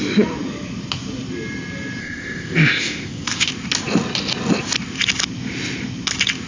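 A small plastic capsule is twisted and pried open by hand, giving a quick run of sharp plastic clicks and cracks over several seconds.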